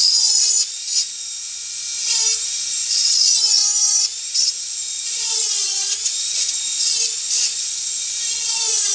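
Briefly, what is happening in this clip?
Dremel 4000 rotary tool driving a burr through a flex shaft, carving wood: a high whine that dips in pitch again and again as the burr bites into the wood and recovers as it lifts off, the loudness rising and falling with each touch.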